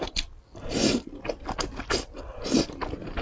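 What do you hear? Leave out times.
Close-miked eating of spicy instant noodles: slurping and chewing with many sharp, crunchy bite and mouth sounds, repeated throughout.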